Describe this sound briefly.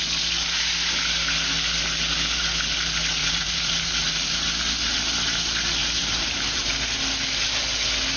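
Whole fish sizzling in hot oil in a steel wok, a steady loud crackling hiss.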